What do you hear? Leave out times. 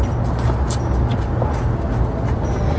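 Yoked team of American Milking Devon oxen walking on packed dirt: faint, scattered hoof steps over a steady low rumble.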